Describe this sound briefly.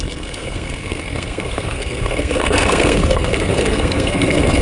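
Mountain bike rolling and rattling down a rough dirt singletrack, with wind rumbling on the helmet or handlebar camera's microphone. The noise swells and eases as speed changes, and a few sharp knocks come from the bike hitting rocks.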